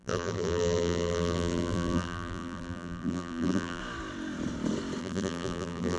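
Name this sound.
dirt bike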